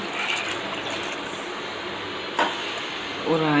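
Water poured into a pressure cooker pot onto a bed of green gram, a faint, even pour, with a single sharp knock about two and a half seconds in.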